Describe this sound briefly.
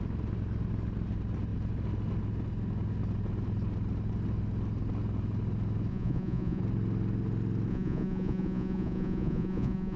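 Yamaha V-Star 1300's V-twin engine running steadily at cruising speed, heard from the rider's seat.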